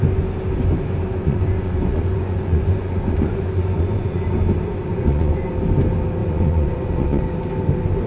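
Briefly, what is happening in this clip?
Steady electrical whine from S-Wagen light-rail trams (Bombardier Flexity Swift) standing at a stop: the converter equipment sings several held tones of almost constant pitch over a low rumble.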